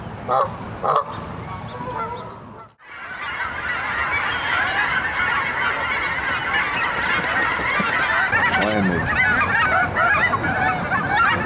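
Geese honking: two loud honks about half a second in, then after a brief gap a whole flock honking and calling over one another, growing louder toward the end.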